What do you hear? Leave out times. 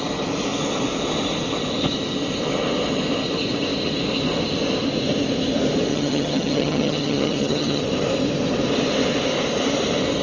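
Steady rushing hum of a wood gasifier being started: a propane torch firing into its burn tube to light the charcoal while a blower fan draws air through the gasifier.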